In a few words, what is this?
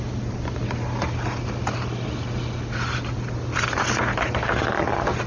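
book pages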